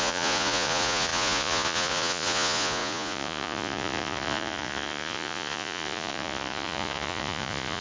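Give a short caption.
Jet engines of taxiing Airbus A320-family airliners, a steady running hum with a faintly wavering tone.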